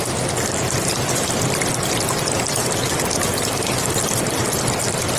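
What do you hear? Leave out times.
Small waterfall and rocky stream running steadily, a constant rush of water dotted with many small splashes and drips.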